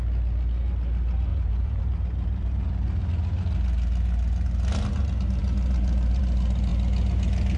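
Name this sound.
car engine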